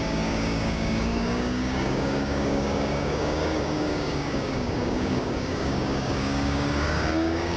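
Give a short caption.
Sport motorcycle engine running hard on a racetrack, heard from a bike-mounted camera with heavy wind rush over the engine. The engine note rises and falls throughout as the rider works through the corners.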